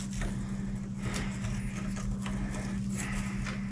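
Light, scattered clicks and taps of small plastic and metal RC truck parts being handled and fitted at the rear suspension by hand, over a steady low hum.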